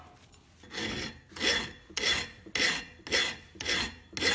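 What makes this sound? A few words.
hand file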